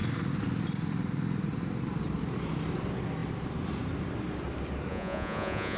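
Steady rumble of road traffic, a passing motor vehicle's engine slowly fading.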